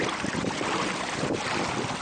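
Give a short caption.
Wind buffeting the microphone and water rushing and splashing against the hulls of a small sailing trimaran going to windward through chop.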